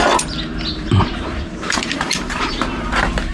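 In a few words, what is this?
hand tools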